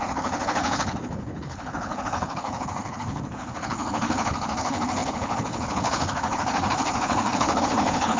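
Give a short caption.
Small narrow-gauge Andrew Barclay steam tank locomotive running along the line with its carriages: a steady, loud mix of the engine working and wheels on the rails, over a heavy low rumble.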